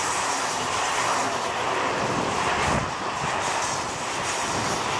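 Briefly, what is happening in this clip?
A Renfe class 253 (Bombardier TRAXX) electric locomotive sounds its horn: a short toot.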